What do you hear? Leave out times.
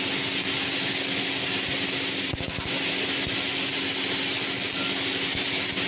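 Steady electrical hum and hiss from a submerged-arc welding tractor and its welding setup, with frequent small irregular clicks and crackles.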